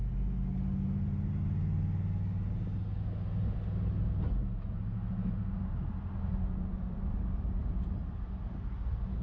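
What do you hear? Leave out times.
Nissan truck's engine and freshly installed budget cat-back exhaust with new catalytic mid-pipes, heard from inside the cab while driving slowly: an extremely quiet, steady low drone.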